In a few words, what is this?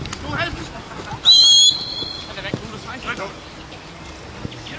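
whistle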